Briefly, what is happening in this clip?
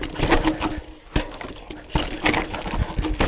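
Mountain bike descending a rocky dirt trail: tyres rolling and crunching over loose stones, the bike rattling and clattering over bumps, with the rear freehub buzzing steadily as it coasts.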